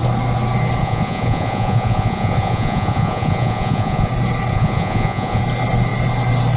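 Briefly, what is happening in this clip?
A steady low mechanical hum, like a motor or engine running without change, over a haze of background noise.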